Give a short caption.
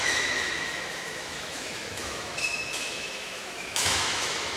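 Badminton rackets striking a shuttlecock in a rally.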